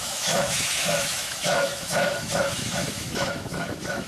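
Steam locomotive chuffing under a steady hiss of steam, the exhaust beats coming quicker toward the end as it gathers speed.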